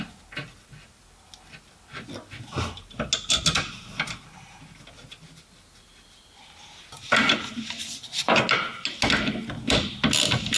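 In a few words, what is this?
ratchet wrench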